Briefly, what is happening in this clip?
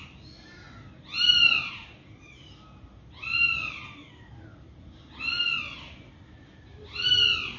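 Newborn kitten mewing.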